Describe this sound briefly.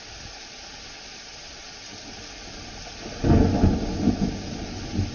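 Rushing floodwater spilling over overflowing dams.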